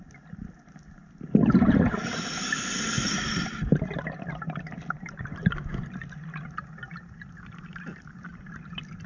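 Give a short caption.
Underwater sound picked up by a diver's camera housing.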